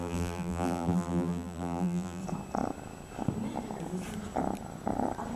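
Ginger-and-white kitten purring steadily while being stroked, with a few soft knocks and rustles from the handling.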